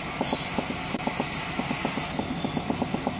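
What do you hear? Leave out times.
Stockholm metro CX (C30) train running, heard from inside the carriage.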